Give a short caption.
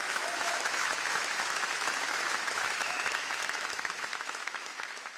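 Concert audience applauding.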